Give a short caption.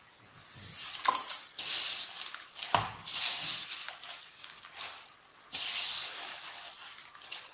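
Hands mixing flour, crumbled cheese and water into a dough in a plastic bowl: irregular rustling and squishing as the dough is gathered, with a few sharp knocks against the bowl.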